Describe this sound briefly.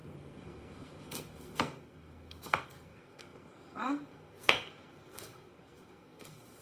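Kitchen knife cutting firm quince pieces on a wooden cutting board.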